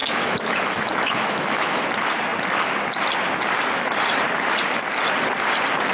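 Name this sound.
crowd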